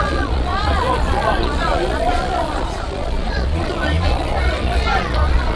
School and community residents sports competition